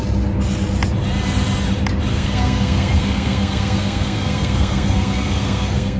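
Electric motors and plastic gearboxes of a Huina 1594 RC excavator whirring as the boom and bucket move, with a couple of short clicks. The whir stops briefly near the end.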